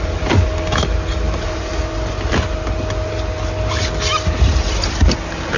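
Cardboard-backed chainring packs being shuffled and pulled from a cardboard carton: a handful of scattered taps and scrapes, the sharpest about half a second in and near the end, over a low steady hum.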